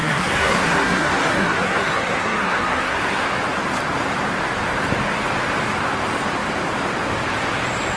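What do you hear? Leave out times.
Passenger multiple-unit train running away along the track: a steady rumble that slowly fades.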